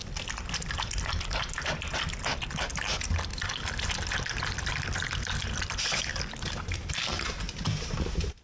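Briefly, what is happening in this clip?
Schipperke–Chihuahua mix dog lapping water.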